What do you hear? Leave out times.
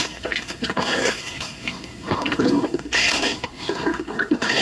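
Metal spatula scraping and clinking against a wok, stirring fried banana chips and scooping them out onto a plate, in irregular knocks and scrapes.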